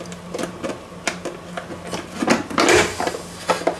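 Hand-operated plastic vegetable dicer at work: its hinged lid is pressed down to push Lyoner sausage through the blade grid, then lifted again. This gives a series of plastic clicks and knocks, the loudest clack about two and a half seconds in.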